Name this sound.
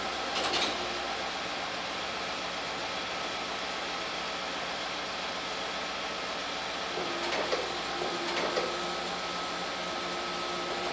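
crane engine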